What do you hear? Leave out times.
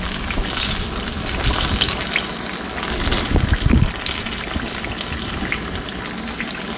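Hand pies frying in hot grease in a skillet, a steady crackling sizzle.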